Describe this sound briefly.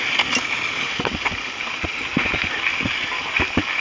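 Mountain bike riding over a rough dirt trail: tyres rolling on dirt and gravel with irregular knocks and rattles as the bike goes over bumps.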